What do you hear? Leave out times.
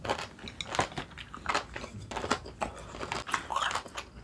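Close-miked eating sounds: irregular chewing and biting of kimchi and rice soup, with a spoon and chopsticks clinking against an earthenware bowl and plates.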